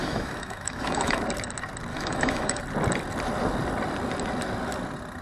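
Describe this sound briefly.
Wheels rolling over a modular pump track's rollers and berms and the asphalt between them, heard from a camera riding along. It is a steady rolling rattle broken by frequent sharp knocks and clicks.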